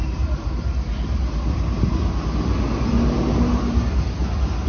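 Wind buffeting the microphone: a loud, unsteady low rumble, with a brief low steady hum about three seconds in.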